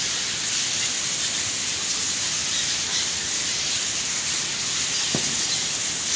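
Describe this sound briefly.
Steady high hiss of night ambience with many faint, short, high chirps scattered through it, from bats flying about; two soft clicks stand out.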